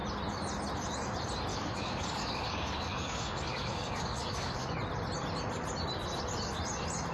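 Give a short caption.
Outdoor ambience: a steady background hiss with frequent short bird chirps and calls throughout.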